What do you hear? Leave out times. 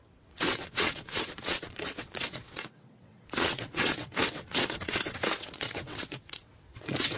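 Hands squishing and pressing slime, with crackling and popping from air pockets trapped in it. Dense runs of crackles come first.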